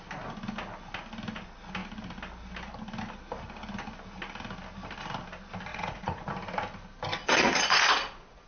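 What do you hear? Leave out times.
Hand-cranked stainless-steel pasta machine rolling out sheets of dough, its crank and rollers making a steady repeating rumble with light clicks.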